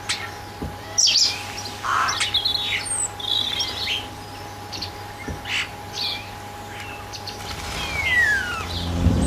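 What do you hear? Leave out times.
European starlings calling: a string of short whistles, downward-sliding notes and clicks.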